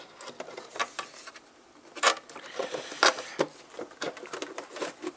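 Handling noise of a model aircraft's painted engine cowl being fitted over the fuselage nose with a card template: irregular rustles, taps and clicks. The two loudest come about two and three seconds in.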